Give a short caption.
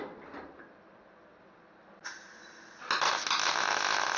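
MIG welder crackling through a series of short weld runs on thin car-body steel, laid to reinforce a cracked bump stop bracket.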